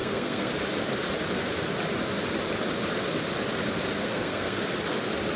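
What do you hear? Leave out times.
Waterfall with several cascades pouring into a pool: a steady, unbroken rush of falling water.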